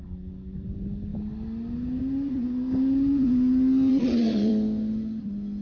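2009 Kawasaki ZX-6R's inline-four engine accelerating past on the road, its pitch rising and briefly dipping twice as the quick shifter cuts power for upshifts. It is loudest as it passes about three and a half seconds in, then the pitch drops as it moves away.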